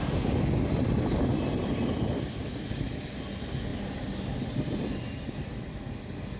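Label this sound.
train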